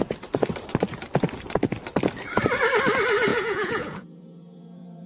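Horse hooves beating quickly in an irregular clatter, with a horse's whinny with a trembling pitch from about two and a half seconds in. Both stop suddenly near the end, leaving a faint steady low hum.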